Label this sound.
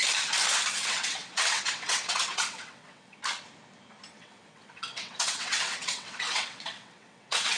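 aluminium foil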